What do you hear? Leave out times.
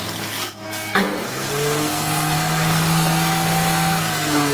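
Makita miter saw cutting through softwood strips, three cuts in a row with short breaks between, the motor's pitch rising and falling through each cut.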